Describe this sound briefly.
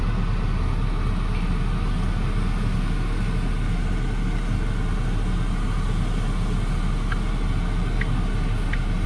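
A car's engine idling steadily, heard from inside the cabin.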